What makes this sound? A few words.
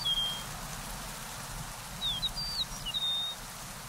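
songbird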